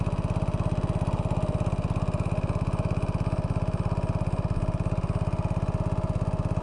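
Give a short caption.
Small boat's engine running steadily at a constant pace while the boat moves across open water.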